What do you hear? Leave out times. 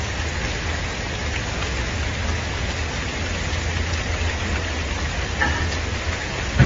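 Steady rain falling.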